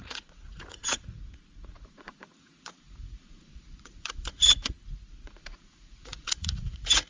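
Shotgun shells clicking and rattling as they are handled and loaded into an open break-action shotgun, with a few sharper metallic clicks among the lighter rattles.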